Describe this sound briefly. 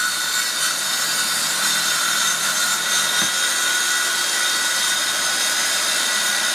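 Handheld circular saw cutting a sink opening in a countertop.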